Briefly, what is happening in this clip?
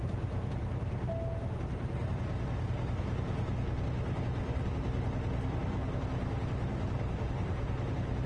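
Semi-truck's diesel engine running steadily at highway cruise on cruise control, with tyre and road noise, heard from inside the cab.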